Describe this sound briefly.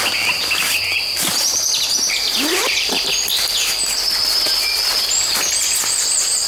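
Hammock fabric rustling as it is pulled out of its stuff sack, with a few sharp clicks of handled gear.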